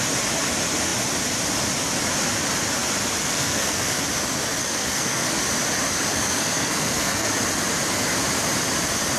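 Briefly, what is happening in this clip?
Waterfall swollen with heavy rain, its floodwater rushing and churning over rock in a loud, steady roar of white noise.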